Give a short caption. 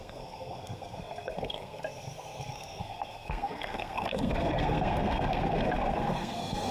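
Scuba breathing underwater through a regulator.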